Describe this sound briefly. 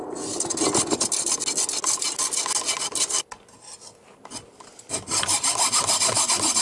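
Hacksaw cutting through the cast aluminium chimney (sprue) of a lost-foam casting, in rapid back-and-forth strokes: two long runs of sawing with a pause between them.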